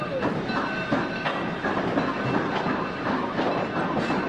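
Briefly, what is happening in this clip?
Railroad passenger coaches rolling on curved track, their wheels squealing with steady high tones over the rumble and clatter. There are a few short, sharper squeals later on, and the sound fades as the train draws away.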